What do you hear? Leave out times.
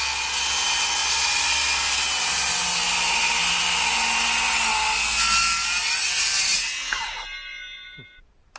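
Milwaukee circular saw cutting through a weathered locust fence post, the blade whining steadily under load.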